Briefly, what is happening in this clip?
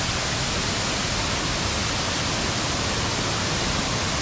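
Steady rush of the El Limón waterfall, a tall cascade in heavy flow, plunging into its pool: an even, unbroken wash of water noise.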